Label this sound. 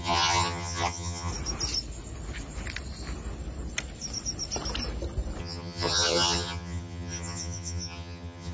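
outdoor ambience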